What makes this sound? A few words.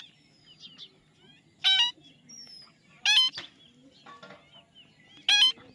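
parakeet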